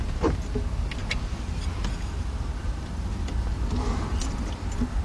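Light clicks and metallic rattles of a Corvette ignition switch assembly and its hanging keys being handled as the assembly is lowered into the steering column, the sharpest click about half a second in, over a low steady rumble.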